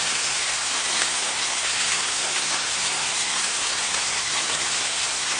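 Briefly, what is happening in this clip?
Steady rain falling.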